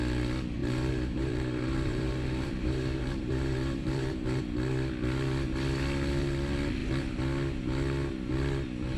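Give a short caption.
Dirt bike engine running hard at high, steady revs.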